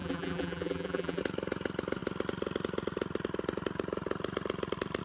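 Homelite C-51 direct-drive two-stroke chainsaw engine idling steadily, a fast, even run of firing pulses.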